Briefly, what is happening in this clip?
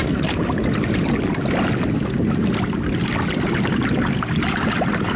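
Water lapping and splashing against the side of a boat, with small scattered splashes over a steady low rush of wind and water.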